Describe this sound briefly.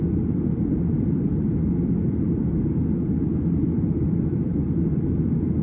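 Steady, low cabin noise of a Boeing 737-800 in the climb after takeoff: its CFM56-7B turbofan engines and the airflow over the fuselage, heard from a window seat over the wing.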